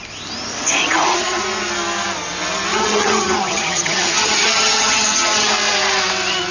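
DJI Mavic Mini quadcopter's propellers spinning up and lifting off: after a few short clicks, a buzz starts about half a second in and rises in pitch as the drone climbs, then holds steady.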